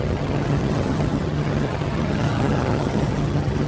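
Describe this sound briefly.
Surf washing against rocky sea cliffs.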